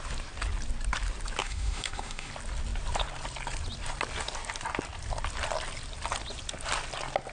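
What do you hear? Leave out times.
Hands rubbing and kneading a wet spice marinade into raw poultry in a plastic basin, making irregular wet smacks and clicks.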